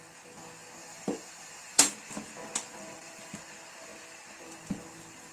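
A handful of sharp clicks and knocks from a screwdriver on the CPU cooler's metal mounting-bracket screws, the loudest about two seconds in.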